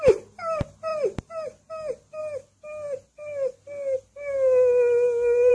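Husky-type puppy giving a quick run of short yips, each dropping in pitch, about three a second. About two thirds of the way in it breaks into one long, steady howl.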